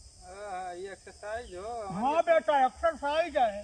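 A man's voice making long, drawn-out vocal sounds that slide up and down in pitch, starting about half a second in, over a steady high-pitched hiss.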